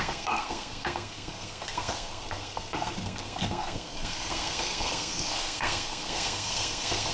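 Green peas being stirred into a thick tomato-onion masala frying in a kadai: the spatula scrapes and taps against the pan over a steady sizzle, and the sizzle grows louder about halfway through.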